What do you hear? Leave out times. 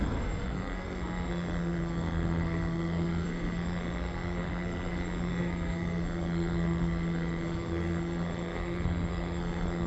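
A 9mm foam Yak-55 RC plane in flight, heard through its onboard camera: a constant rush of wind over the microphone.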